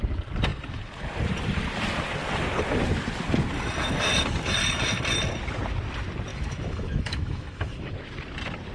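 Wind buffeting the microphone and water rushing along the hull of an Impulse 26 sailboat under way, with a few sharp clicks and a brief high ringing sound about four seconds in that lasts a second or so.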